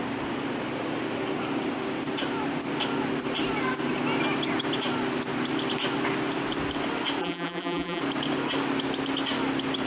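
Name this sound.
squirrel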